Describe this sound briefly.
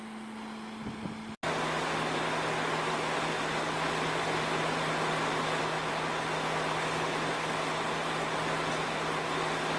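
Diesel engine of a JR Kyushu Kiha 40-series railcar idling at a standstill, a loud, very steady drone with a constant low hum.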